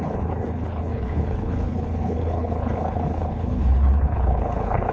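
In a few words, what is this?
vehicle engine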